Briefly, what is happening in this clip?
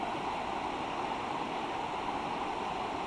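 Shallow river running steadily over a cobble and gravel bed.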